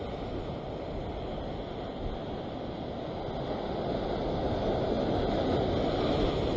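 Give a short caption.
Ocean surf washing over and around a rock ledge, mixed with wind on the microphone.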